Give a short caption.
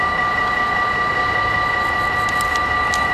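Electric freight train hauled by NMBS locomotive 2819 approaching in the distance.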